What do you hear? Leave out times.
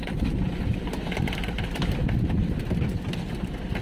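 Steady noise of a small fishing boat out on the water, with gusty wind on the microphone.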